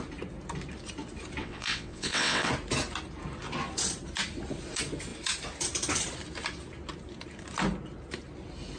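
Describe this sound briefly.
Clicks and knocks of hands handling a plastic card-printer housing and a part in a plastic bag, with crinkling of the bag.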